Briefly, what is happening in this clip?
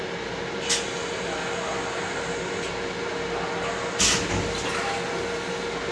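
Steady noise and hum inside the restroom of a Long Island Rail Road M7 railcar. A few sharp clicks or knocks come through it.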